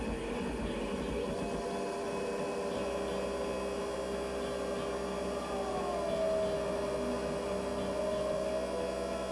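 Dense, loud wall of improvised noise from distorted electric guitars and turntables, with droning held tones under it and a pitch that slides down about five seconds in.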